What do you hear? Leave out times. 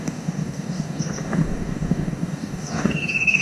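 Camera shutter firing.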